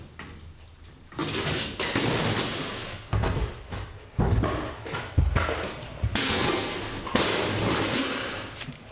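Kick scooter riding a plywood quarter pipe: its hard wheels roll with a rushing noise, broken by repeated loud thuds about every one to two seconds as the deck and wheels land and hit the ramp and floor.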